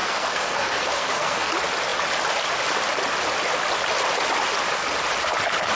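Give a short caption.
Shallow creek water rushing and babbling over rocks in a steady flow.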